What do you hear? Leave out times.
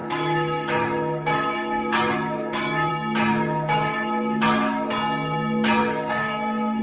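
Three swinging church bells pealing together, heard close up inside the bell chamber.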